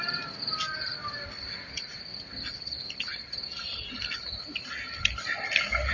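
Crickets chirring: a faint, steady, high pulsing trill.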